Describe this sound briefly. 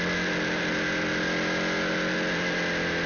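Kawasaki Z800's inline-four engine running under way, recorded from a camera mounted on the bike, its note dipping and climbing again several times with the throttle, over a constant rush of wind on the microphone.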